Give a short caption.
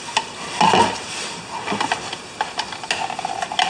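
Hands wrapping tape around lamp wiring and handling the lamp's panel and frame on a workbench: irregular rustling, light clicks and taps, with several louder scrapes and handling knocks.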